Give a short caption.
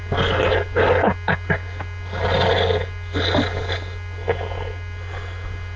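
Steady electrical mains hum.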